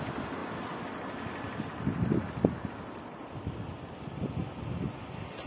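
Wind buffeting the microphone: a low, uneven rumble that swells in gusts, loudest a little past two seconds in.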